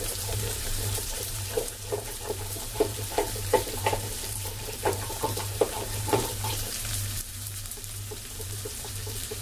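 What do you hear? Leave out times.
Onions sizzling steadily as they fry in oil in a pot, with a spoon clicking now and then against a steel bowl as besan is stirred into yogurt. A steady low hum runs underneath.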